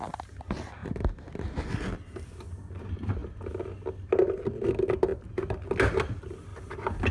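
Handling noise of hands working at a truck door's wiring boot and its plastic clip: irregular scraping, rustling and small clicks, with a louder scrape about halfway through and a sharp click about five and a half seconds in.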